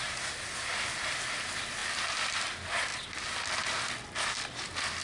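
Farm tractor pulling a trailer drives up close, heard as a rough, rattling hiss full of short crackles.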